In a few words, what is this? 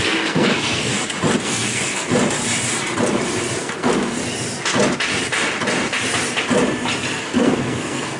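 cutting machine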